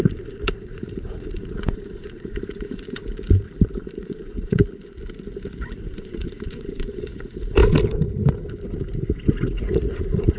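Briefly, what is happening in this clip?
Muffled underwater sound from an action camera in a waterproof housing during a breath-hold dive: water moving and gurgling.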